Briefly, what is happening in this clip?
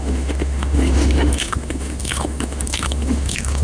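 Close-miked chewing of a mouthful of chicken biryani, with many sharp mouth clicks and smacks over a steady low hum.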